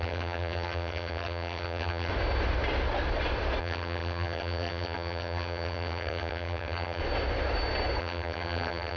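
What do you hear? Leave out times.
Freight train of empty container wagons rolling steadily past, wheels clicking over the rail joints over a continuous low rumble.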